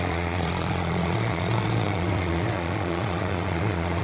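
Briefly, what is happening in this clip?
Swaraj 744 tractor's three-cylinder diesel engine running under load as it pulls a fully loaded trolley along a dirt track. The engine pitch shifts several times.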